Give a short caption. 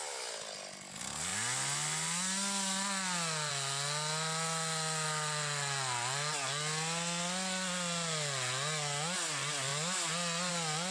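Chainsaw cutting into the base of a standing tree at full throttle, its engine note sagging and recovering again and again as the chain bites into the wood.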